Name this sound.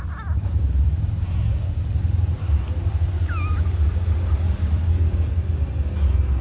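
puppy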